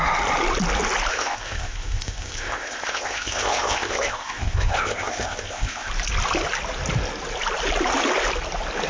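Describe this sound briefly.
Big Sur River water splashing and gurgling in an uneven, irregular wash, with low buffeting on the microphone.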